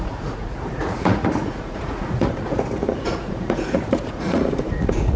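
Irregular light knocks and clicks of someone shifting about on a wooden dock, with handling noise close to the microphone; the sharpest knock comes about two seconds in.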